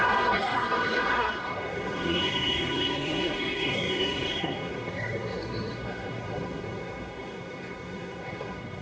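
Car horns honking in slow street traffic: one long honk lasting about two seconds, then a second, higher-pitched honk for about two seconds. The rumble of cars in the line fades after that.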